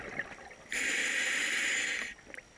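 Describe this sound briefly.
A scuba diver breathing through a regulator underwater.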